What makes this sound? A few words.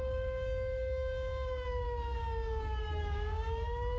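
siren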